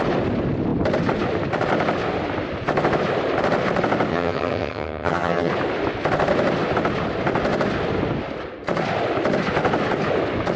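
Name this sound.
machine gun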